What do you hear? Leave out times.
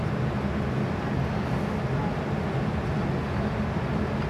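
Steady low background hum of a large indoor sports hall, unchanging.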